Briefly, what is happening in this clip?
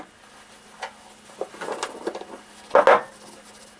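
Terry-cloth towel rubbing over the metal sweep of a bit brace as it is wiped down, in on-and-off strokes with handling clicks.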